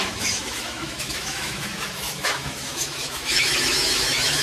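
Cordless drill driving a screw up into a steel ceiling frame to fix ke clips for wood-plastic ceiling panels. It runs as a loud, steady, high-pitched whir starting about three and a half seconds in and stops suddenly near the end, after a few short bursts of noise earlier.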